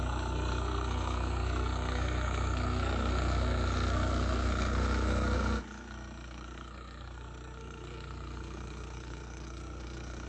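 Diesel power tiller with a centre-mounted rotary running under load, its engine putting out a steady drone while the rotary blades dig into hard, untilled rice-stubble soil. The sound builds a little for about six seconds, then drops suddenly and carries on quieter.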